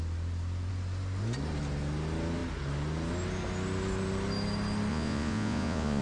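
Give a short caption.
BMW E36 engine running at low, steady revs.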